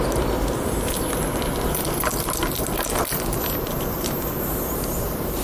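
SEPTA regional rail electric train pulling away and fading as a low rumble in the distance. A cluster of sharp clicks and crackles about two to three seconds in is the loudest part.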